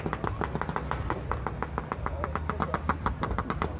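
Fireworks going off in a rapid barrage: a dense run of sharp pops and cracks, roughly eight to ten a second, without a break.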